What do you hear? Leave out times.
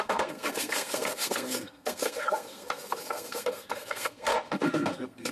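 Bristle brush scrubbing the wet, black wrinkle-finish painted lid of a Royal KMM typewriter, in quick, irregular rubbing strokes.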